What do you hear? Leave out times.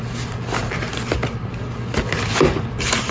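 A paperboard box being handled and pried open by hand: cardboard rubbing and scraping, with scattered light clicks and taps.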